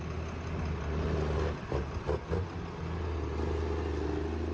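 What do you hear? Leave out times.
Heavy diesel truck engine running, its pitch stepping up and down.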